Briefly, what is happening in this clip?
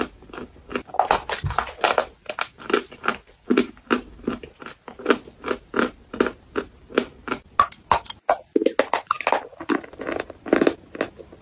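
Close-miked chewing of lumps of chalk.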